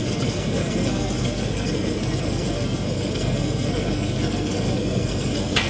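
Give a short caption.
An engine runs steadily at idle as an even, continuous low drone.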